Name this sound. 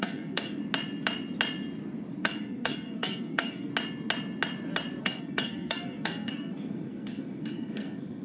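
hammer on anvil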